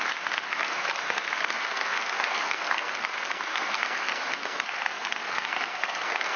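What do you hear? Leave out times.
Audience applauding steadily, a dense continuous clapping that neither swells nor fades.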